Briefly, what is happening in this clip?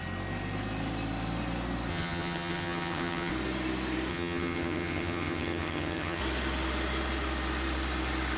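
John Deere compact tractor running a PTO-driven Baumalight stump grinder into a stump.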